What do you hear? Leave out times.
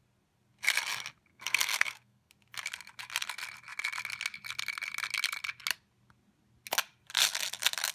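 M&M's candies clattering and rattling against a hollow plastic toy shark as it is jostled about, in irregular bursts with short pauses between them.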